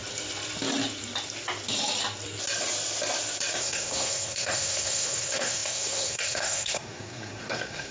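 Chopped onions and garlic sizzling as they sauté in hot oil in an aluminium pressure cooker, stirred with a steel ladle that scrapes and clinks against the pot. The sizzle drops away abruptly about six and a half seconds in, leaving quieter stirring.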